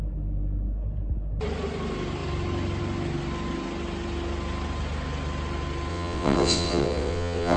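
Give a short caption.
Car engine running at idle, about 1,000 rpm, after a dead battery has been jump-started. The engine runs but has no power on the accelerator, and the check-engine light is on. A few clunks and knocks sound over it.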